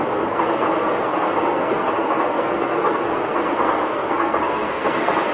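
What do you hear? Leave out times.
Freight train hauled by EF64 electric locomotives running past.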